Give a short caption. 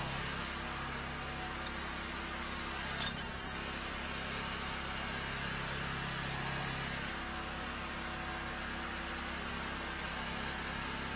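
Engine of a 13-horsepower high-pressure sewer jetter running steadily with an even drone.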